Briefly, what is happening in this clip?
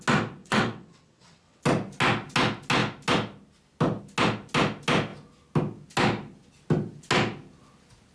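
Wooden comb of a comb-back Windsor chair being struck repeatedly to drive it down onto the tops of its spindles.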